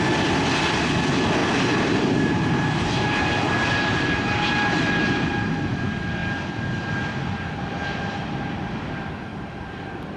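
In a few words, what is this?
jet airliner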